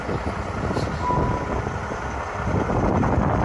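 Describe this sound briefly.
Wind buffeting the microphone in gusts.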